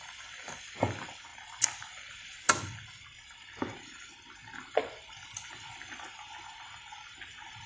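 Wooden spatula stirring a simmering curry in a nonstick frying pan: a handful of short knocks as the spatula hits the pan, over a faint bubbling of the sauce.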